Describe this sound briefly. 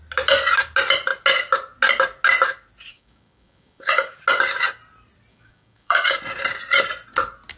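Opened metal tuna cans clinking, knocking and scraping against a glass bowl as the tuna is emptied out, in irregular runs of short strikes with brief pauses.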